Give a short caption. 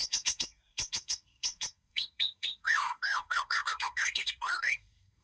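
White-rumped shama (murai batu) singing loudly in varied phrases with short pauses between them. The phrases mix runs of rapidly repeated clear whistled notes with tangles of lower, scratchy warbling.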